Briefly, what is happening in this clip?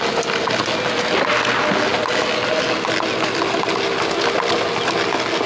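Horse walking on an asphalt road.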